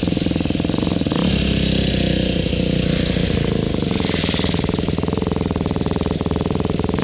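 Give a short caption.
Dirt bike engines running and revving as they are ridden over rough ground. The engine note rises and falls with the throttle, with occasional knocks and clatter from the bumps.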